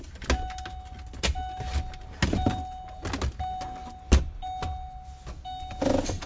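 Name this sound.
car warning chime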